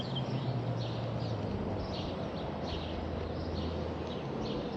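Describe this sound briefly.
A dense chorus of small birds chirping continuously over a steady background noise.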